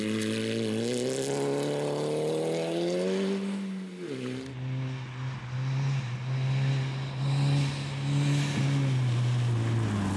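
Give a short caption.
VW Golf rally car's engine revving hard on a gravel stage, its pitch climbing and dropping back with each gear change, heard in a few separate passes.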